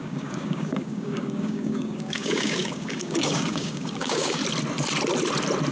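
Rustling and scuffing of clothing and bank grass as a person clambers down a grassy bank, in irregular bursts from about two and a half seconds in.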